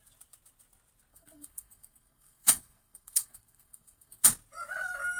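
Kitchen utensils clacking sharply three times, a second or so apart, amid faint ticking, followed near the end by a short, steady pitched call.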